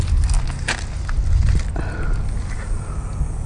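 A few scattered crackles and snaps of dry brush and leaves being stepped on or handled, the clearest one about a second in, over a low rumble that fades early on.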